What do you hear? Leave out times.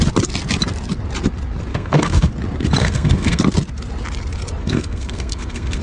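Aluminium fins and copper tubing of an air-conditioner coil being pulled apart by hand in a steel tray.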